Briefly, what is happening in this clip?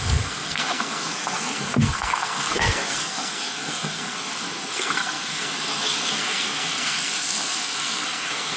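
Canoe paddling slowly through a leaf-covered stream: quiet paddle strokes in the water with a few sharp knocks of the paddle against the hull.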